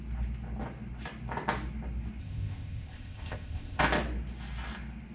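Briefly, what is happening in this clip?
Short scraping and rubbing sounds of a thin aluminium stabilizer skin and dimpling tooling being handled.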